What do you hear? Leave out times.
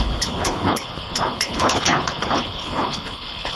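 Hard plastic parts of a car radiator grille frame and a honeycomb mesh panel being handled and fitted together: scattered light clicks, taps and knocks.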